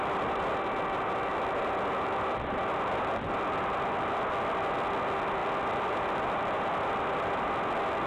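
Loud, steady rushing noise with faint steady tones running through it: the garbled audio track of an FPV video recorder on a flying RC plane, which the uploader says came out wrong and is very annoying.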